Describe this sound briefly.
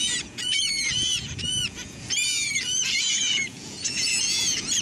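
A flock of laughing gulls calling nonstop, many short squawking calls overlapping one another as the birds crowd in for food.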